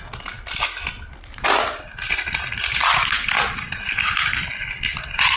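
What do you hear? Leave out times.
Aluminium foil crinkling and crackling as it is crumpled and peeled open by hand, with irregular sharp crackles throughout.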